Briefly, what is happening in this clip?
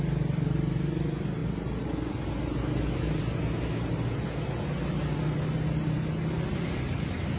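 Motor-vehicle engines from street traffic running steadily, their pitch rising and falling as they rev, with a few scattered clicks.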